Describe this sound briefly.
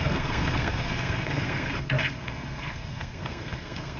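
Tteokbokki of rice cakes in soy broth and chili sauce sizzling and bubbling in a frying pan.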